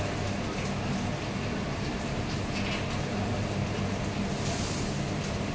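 Steady low hum and rushing noise of a commercial kitchen with gas burners lit, with a few faint light clicks about five seconds in.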